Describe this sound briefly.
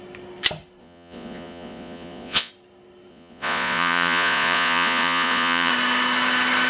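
Two sharp clicks of a ratcheting crimping tool closing on wire connectors.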